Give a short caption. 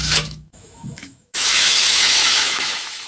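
Short clips cut together: cassava leaves rustling and tearing as they are picked from the plant.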